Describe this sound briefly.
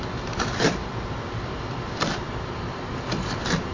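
Scattered sharp clicks and cracks from a knife working through an alligator gar's hard, scaled hide, a few at a time, over a steady background hum.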